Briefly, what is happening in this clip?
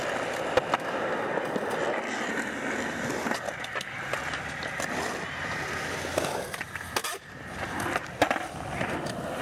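Skateboard wheels rolling on concrete, with the sharp snap of board pops and clacks of landings now and then.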